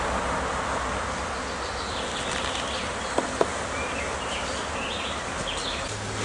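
Honeybees buzzing steadily around an open beehive, with two sharp clicks about three seconds in.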